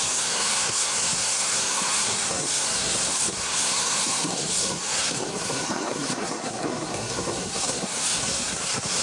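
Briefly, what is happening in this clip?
A Bombardier Global Express's Rolls-Royce BR710 turbofan engines running steadily with the jet standing still: a continuous whine of several steady tones over a loud rushing hiss.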